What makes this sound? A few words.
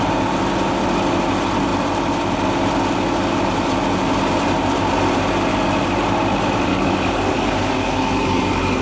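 thresher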